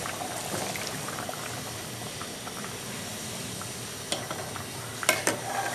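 Curry bubbling at a boil in a metal cooking pot while a metal ladle stirs through it, with soft scraping and clinking. Near the end the ladle knocks sharply against the pot a few times, the loudest sounds here.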